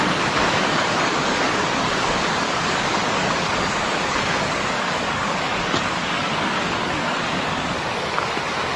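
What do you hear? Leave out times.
A mountain stream rushing over rocks.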